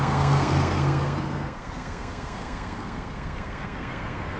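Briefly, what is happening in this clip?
Urban street traffic noise: a steady wash of passing cars.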